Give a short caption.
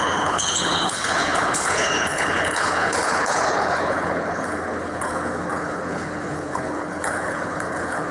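Table tennis rallies: the ball clicking off the rubber bats and pinging on the Donic table, one quick hit after another in a large hall, with a few heavier thuds among them.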